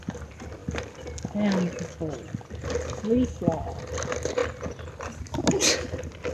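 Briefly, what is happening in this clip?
Footsteps of people walking on a concrete sidewalk.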